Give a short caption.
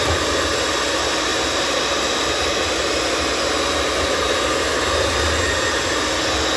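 Hamilton Beach electric hand mixer running steadily, its beaters whipping a chocolate pudding mixture until it thickens like whipped cream.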